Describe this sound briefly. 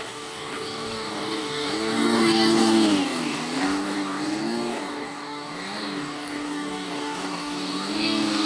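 Electric motor of a radio-controlled car whining as it is driven, its pitch rising and falling in arcs as it speeds up, slows and passes.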